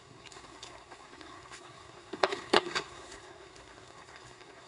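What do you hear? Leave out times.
Sour soup boiling steadily in a large metal pot over a charcoal stove.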